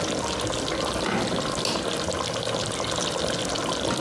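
Chicken curry simmering with a steady hiss in a nonstick pot while parboiled rice is spooned on top with a serving spoon. Two sharp knocks of the spoon, a little over a second in and again about half a second later.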